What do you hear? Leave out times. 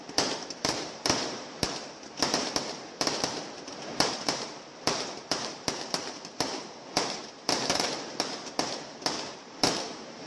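Aerial fireworks bursting in quick succession.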